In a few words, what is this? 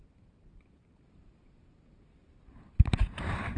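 water splashing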